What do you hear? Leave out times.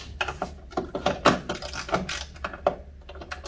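Rapid, even clicking of a screwdriver fitted with a small Torx bit, backing screws out of an ice maker's filter housing cover. The clicking comes in several runs.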